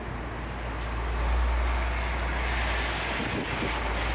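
Road traffic on a city bridge: a vehicle passes with a rushing sound that swells about half a second in and eases near the end, over a deep steady rumble.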